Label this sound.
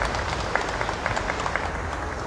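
crowd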